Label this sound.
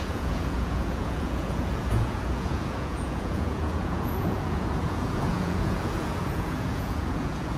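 traffic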